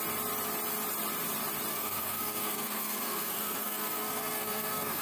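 Tap water running steadily into a soapy sink basin.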